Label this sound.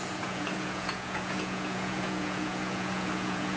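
baby toy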